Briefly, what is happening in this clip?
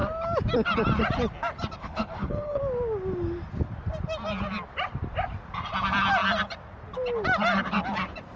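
A flock of domestic geese honking and calling in several overlapping bursts.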